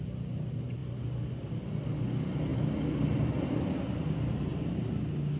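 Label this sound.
rumble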